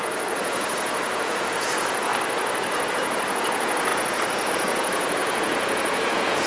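Dutch level-crossing warning bells ringing in a rapid, steady high-pitched tinkle, signalling that the barriers are down and a train is due.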